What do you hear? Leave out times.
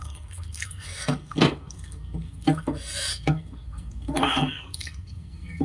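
Close-up mouth sounds of eating with the fingers: wet chewing, lip smacks and finger licking in short scattered bursts.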